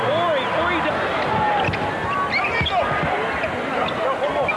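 A basketball bouncing on a hardwood arena court during live play: a string of separate bounces over steady arena noise.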